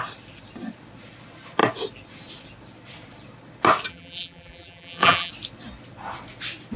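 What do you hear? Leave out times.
Knife chopping marinated champignon mushrooms on a wooden cutting board.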